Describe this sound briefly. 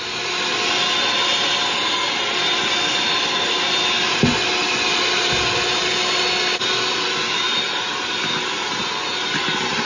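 Electric hand mixer switched on and running steadily, beating cake batter in a metal bowl.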